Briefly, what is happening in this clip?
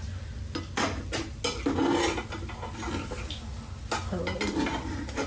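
A cooking utensil clinking and scraping against a frying pan and a small cast-iron skillet.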